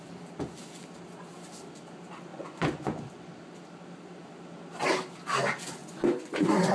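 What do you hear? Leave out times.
Wolf hybrid and Alaskan Malamute at play.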